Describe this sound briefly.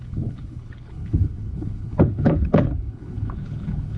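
Steady wind noise on the microphone.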